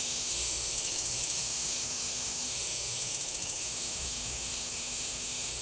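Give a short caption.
High-pitched insect chorus.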